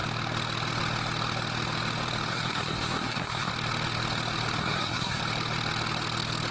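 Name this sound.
diesel engine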